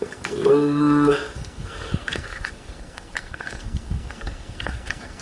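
Small scattered clicks and taps of fingers working the spring-loaded thumbscrew on a PC case's side panel, with a short hummed "mm" from the person about half a second in.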